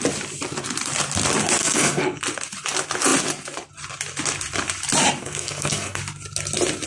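Christmas wrapping paper crinkling and tearing in irregular bursts as a present is pulled open by hand.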